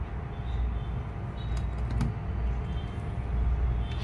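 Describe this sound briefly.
Light scattered clicks and taps of a USB pen drive being handled and pushed into the amplifier's front-panel USB port, over a steady low background hum.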